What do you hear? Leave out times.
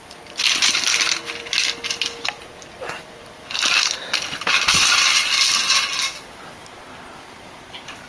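Dry treats rattling and scraping inside a Busy Buddy Tug-a-Jug, a hard plastic treat-dispensing bottle, as a dog knocks and pushes it about.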